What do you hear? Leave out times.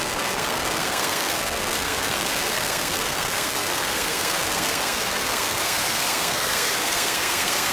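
DJI S800 hexacopter's motors and propellers heard from its onboard camera, mixed with wind buffeting the microphone: a very loud, steady rushing noise that does not change.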